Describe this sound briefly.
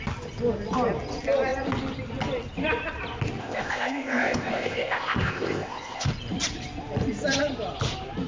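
A basketball being dribbled on a hard court.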